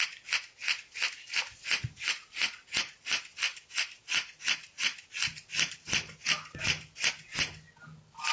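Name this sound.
scissors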